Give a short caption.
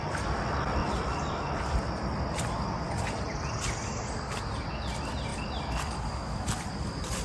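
Steady high-pitched insect trill over a low wind rumble, with scattered footsteps on a wet dirt path and a few faint bird chirps.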